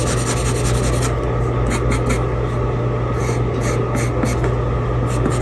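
Colored pencil scratching on paper in quick short strokes, shading fur. The strokes come in spells, with pauses about one and a half seconds in and again around four seconds in.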